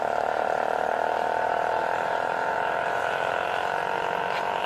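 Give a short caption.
Many voices together hold one long drawn-out note in unison, sliding slowly down in pitch.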